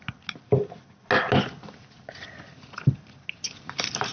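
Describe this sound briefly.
Paper manuals being handled and slid out of a cardboard box: scattered short rustles and taps.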